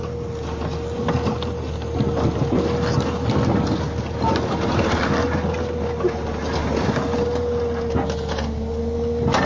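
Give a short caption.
Excavator diesel engine and hydraulics running with a steady whine, while a heavy steel machine frame is shifted over gravel with grinding, creaking and scattered knocks and cracks.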